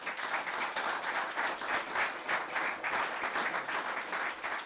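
Audience applauding, starting suddenly and dying down near the end.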